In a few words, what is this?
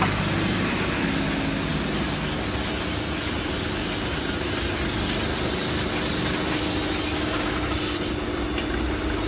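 machinery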